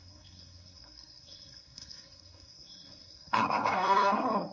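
Electric trolling motor humming steadily, with a thin, steady high insect drone behind it. About three and a half seconds in, a loud pitched call of about a second rises over it.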